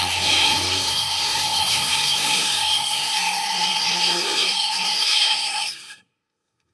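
Cordless angle grinder with a cutting wheel cutting through steel on a rotary cutter's slipper clutch: a loud, steady high whine over the grinding. The grinder stops about five and a half seconds in.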